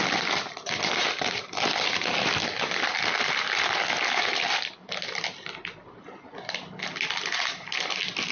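Plastic packets and wrapping crinkling as they are handled and pulled open, continuous and busy for about five seconds, then a short lull and more crinkling near the end.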